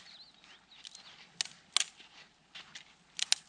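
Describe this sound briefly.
Dry driftwood branches snapping as they are broken by hand for firewood.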